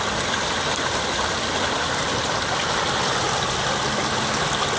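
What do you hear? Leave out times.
Muddy floodwater of the swollen Oued Zegzel rushing steadily over its rocky bed.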